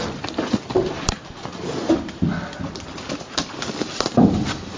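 Sawn firewood logs being unloaded from a truck bed and tossed onto a pile: scattered, irregular wooden knocks and thuds, the loudest about four and a half seconds in.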